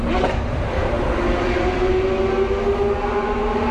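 Lamborghini Aventador V12 running through a Brilliant aftermarket Inconel exhaust, pulling under load in a road tunnel, its pitch climbing slowly. There is a short upward blip just after the start.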